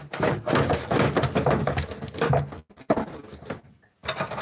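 Handling noise: a quick run of knocks, clicks and clatter from objects being moved and set down, loudest in the first three seconds, then a brief quiet gap about a second from the end.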